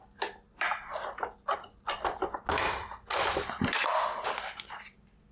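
Hard plastic parts of a 2016 Mercedes-Benz GLE LED headlight clicking, knocking and scraping as a wire harness connector is unplugged from the fan and the plastic bracket is worked out of the headlight housing. A quick run of sharp clicks and knocks, densest about two and a half to three and a half seconds in, stops about four and a half seconds in.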